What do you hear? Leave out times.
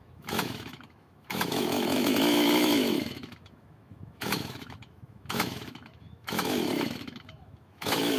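Stihl MS 192T top-handle chainsaw's two-stroke engine revved in about nine short throttle bursts.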